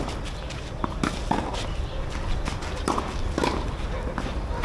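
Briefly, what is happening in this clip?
Tennis warm-up rally on a clay court.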